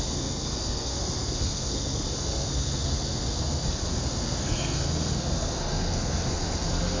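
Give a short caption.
Steady road-traffic noise from cars and buses on a city street.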